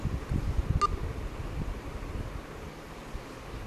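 Low rumble and rustle of handling noise on a handheld phone microphone, with one short sharp click about a second in.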